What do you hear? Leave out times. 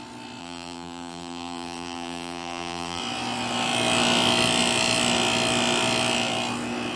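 Two 1994 Rheem 2.5-ton central air conditioner condensers running: a steady compressor and fan hum that grows louder as the microphone comes closer.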